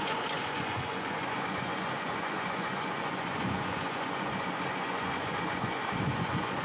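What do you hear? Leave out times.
John Deere tractor's diesel engine idling steadily, with a few sharp metallic clicks from the three-point hitch and top link being connected to a mower.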